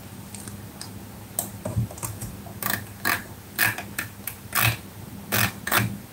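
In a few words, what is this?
laptop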